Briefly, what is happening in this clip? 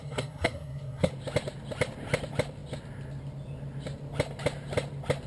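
Airsoft guns firing.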